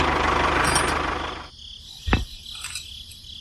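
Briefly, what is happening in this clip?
Tractor engine running steadily.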